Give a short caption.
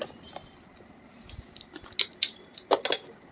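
Light clicks and taps of small plastic toy makeup pieces being handled.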